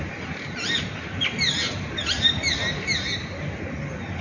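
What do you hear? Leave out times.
A small bird calling.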